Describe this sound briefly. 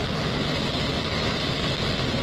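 Black smoke canister hissing steadily as it pours out smoke.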